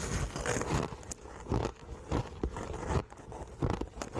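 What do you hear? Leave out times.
A person biting into and chewing a slab of compacted, snow-like crushed ice.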